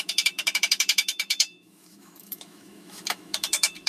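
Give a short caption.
Rapid light metal-on-metal taps seating a reused expansion plug into a Ford tractor transmission case.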